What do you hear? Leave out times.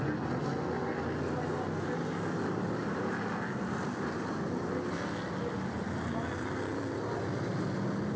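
Several BriSCA F1 stock car V8 engines racing round a short oval, loud and continuous, their pitch rising and falling as the cars accelerate down the straights and lift for the bends.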